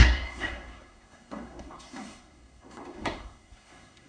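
A cabinet drawer under a countertop knocks shut just after the start, followed by a few fainter knocks.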